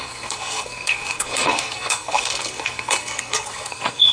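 Close-miked chewing of a quesadilla: wet mouth noises with many irregular lip smacks and clicks. A brief high squeak sounds about four seconds in.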